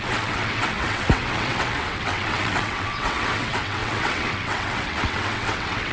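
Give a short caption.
Rice grain being winnowed with round woven bamboo trays, pouring from the trays onto a concrete floor in a steady sandy hiss, over a low steady hum.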